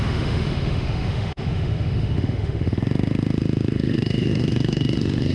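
Motorbike engine running at low speed in slow, dense street traffic, with a steady low rumble. The sound cuts out for an instant about a second in. Later an even low pulsing of the engine comes forward, and a faint high steady whine joins near the end.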